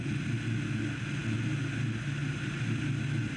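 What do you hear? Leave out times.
Piper PA-28-161 Warrior II's four-cylinder Lycoming engine and propeller droning steadily in flight, mixed with the rush of air, heard from outside the cabin.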